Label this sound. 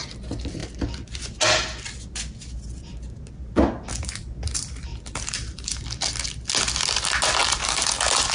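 cellophane wrapper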